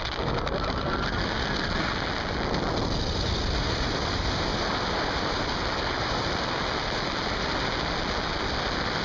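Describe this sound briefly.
Wind rushing over the microphone of a camera carried on a paraglider in flight.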